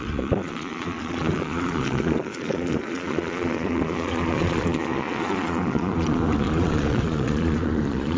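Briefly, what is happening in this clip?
Wind buffeting the microphone in a steady low rumble, with muddy water sloshing and splashing as hands grope through the shallow flooded mud.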